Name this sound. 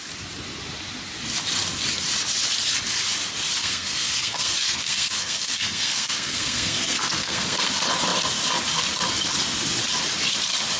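running water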